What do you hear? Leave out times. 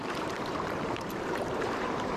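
Fast-flowing mountain river rushing steadily over a rocky riffle.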